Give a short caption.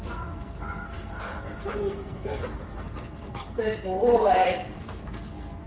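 A dog panting.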